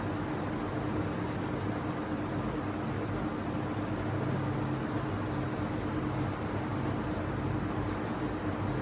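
Crayon rubbing on paper as a drawing is coloured in, over a steady low hum.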